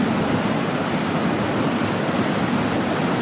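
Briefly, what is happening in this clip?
Swift mountain river rushing over stones and gravel in shallow rapids: a loud, steady rush of water.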